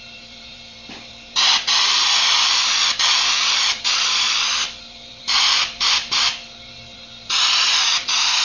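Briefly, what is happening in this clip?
Airbrush spraying black paint through a homemade nozzle cap of fiber screen over a cut caulking-tube end, spattering a speckled stone effect.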